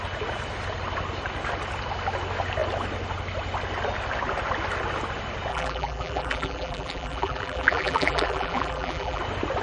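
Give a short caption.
Water sloshing and splashing in a wide wooden gold pan (dulang) as it is swirled and dipped in shallow muddy water, washing off sediment, with scattered small clicks of grit and gravel.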